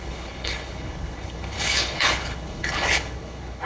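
A spatula stirring cooked whole masoor lentils in masala in a stainless-steel pan: soft, wet scraping strokes about once a second, with one sharper clink of the spatula against the pan about two seconds in.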